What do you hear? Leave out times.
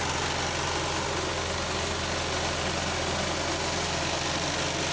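Ferguson tractor engine running steadily, driving a PTO-powered Bearcat wood chipper.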